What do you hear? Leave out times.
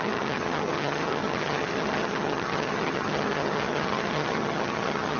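RC model plane's fuel engine running at high revs, heard from an onboard camera under heavy wind rush over the microphone.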